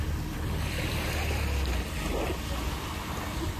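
Wind buffeting the microphone by the sea, a low rumble that eases about two seconds in, over the wash of surf.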